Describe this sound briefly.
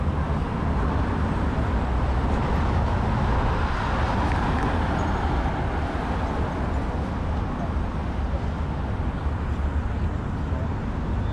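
Road traffic at a city intersection.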